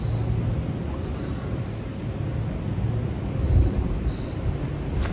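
Outdoor forest ambience with a steady low rumble and three faint, short, high chirps about two seconds apart. About four and a half seconds in, a hiker's footsteps start up on the trail with sharp crackling steps.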